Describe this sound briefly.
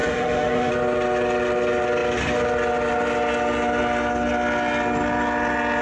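Norfolk Southern freight locomotive's air horn sounding one long unbroken chord as the train passes, over the low rumble of the locomotives and cars on the rails.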